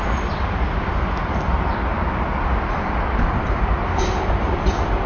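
A steady outdoor rumble and hiss, uneven at the low end, with a few faint, short, high bird chirps. Two short clicks come about three and a half and four and a half seconds in.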